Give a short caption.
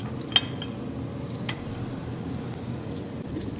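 Hands crumbing arancini balls in white ceramic bowls.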